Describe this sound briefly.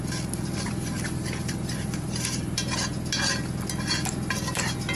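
Whisk scraping and clinking in a cast iron skillet, stirring a butter-and-flour roux, over a steady low hum.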